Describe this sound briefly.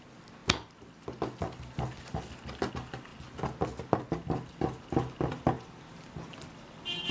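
White glue slime being squeezed and kneaded by hand, giving sharp wet clicks and pops.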